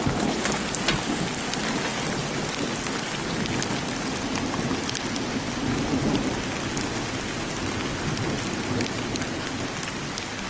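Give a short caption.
Very heavy rain pouring steadily onto paving and a wooden deck.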